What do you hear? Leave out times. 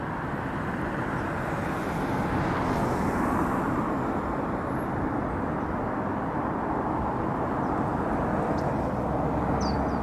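Outdoor ambience: a vehicle passing.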